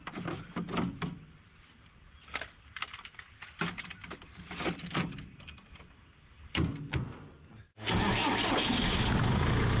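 Clicks, knocks and clunks of an air filter being refitted and the engine-compartment panel of a Cat D5 dozer being handled and shut, with two sharper clacks about six and a half seconds in. About seven and a half seconds in, the dozer's diesel engine is suddenly heard running loudly and steadily.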